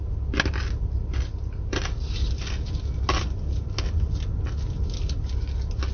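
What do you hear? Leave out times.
Close-up chewing of crunchy food, with scattered sharp crunches and crackles between stretches of quieter chewing.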